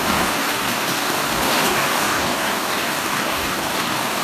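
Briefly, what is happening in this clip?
Fast-flowing muddy water rushing over rapids in a channel, a steady, unbroken rush.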